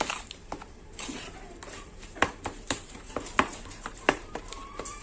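Metal spoon stirring a wet slaked-lime paste in a bowl, giving scattered irregular clicks and knocks against the bowl.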